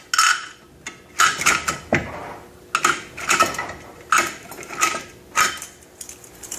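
Hand-cranked steel RPD belt loader clacking as its sprockets index and cartridges are pressed into the belt links: a sharp metallic clack roughly every half second.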